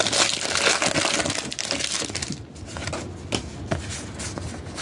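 Foil booster-pack wrapper crinkling loudly as it is torn open. From about two and a half seconds in come quieter, scattered rustles and clicks of the cards being handled.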